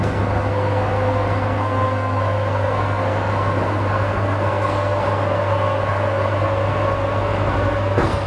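Electric commuter train (elektrichka) running: a steady hum with a faint whine that slowly rises in pitch. A single short click comes about seven and a half seconds in.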